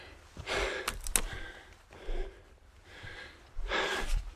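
A man breathing hard with loud gasping breaths, one about every second, out of breath from climbing a steep slope with a pack. A few sharp clicks come about a second in.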